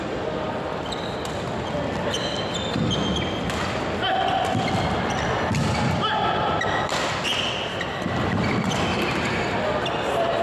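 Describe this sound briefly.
Badminton play: rackets striking the shuttlecock in sharp cracks at irregular intervals, court shoes squeaking in short chirps, and thuds of footsteps on the court mat.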